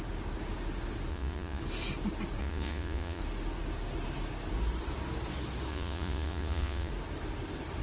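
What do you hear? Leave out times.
Porsche sports car engines running at low speed.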